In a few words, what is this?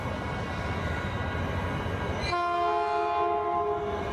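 train horn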